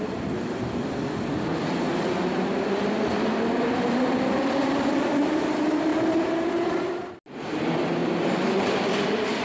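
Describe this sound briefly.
Metro train running and accelerating, with a loud rumble and a motor whine that rises slowly in pitch.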